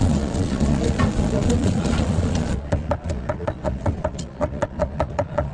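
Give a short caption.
Busy food-stall bustle.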